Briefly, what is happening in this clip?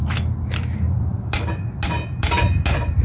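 Ratchet wrench clicking on the connecting-rod cap bolts of a MerCruiser 3.0 L engine as the caps are worked loose, with irregular sharp metal clicks and clinks and a few louder knocks of tool on iron.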